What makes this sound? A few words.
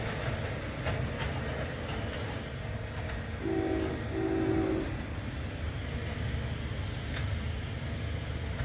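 freight train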